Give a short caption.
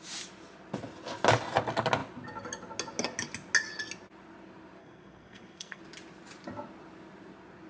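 Scattered clinks of metal cutlery against ceramic mugs and dishes.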